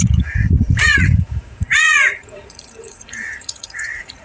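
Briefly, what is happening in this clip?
Crows cawing in a quick, even series.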